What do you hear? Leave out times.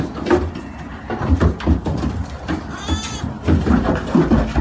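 Goats bleating.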